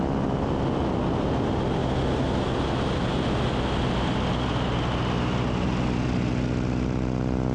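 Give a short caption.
Biplane's piston engine and propeller droning steadily in flight, with wind rushing over the wing.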